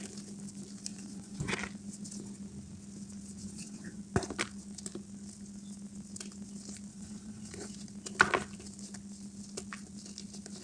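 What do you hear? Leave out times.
Pressed gym chalk crumbling in a bare hand as it is squeezed, giving scattered small crisp crackles and soft crunches.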